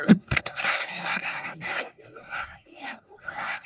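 Handling noise on a hand-held phone's microphone: two sharp knocks under half a second in, then rough rubbing and scraping against it, with faint voices underneath.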